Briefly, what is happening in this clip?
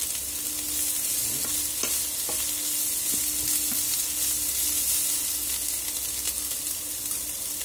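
Diced onion and broccoli sizzling in olive oil in a non-stick frying pan, stirred and scraped with a wooden spatula so they don't burn.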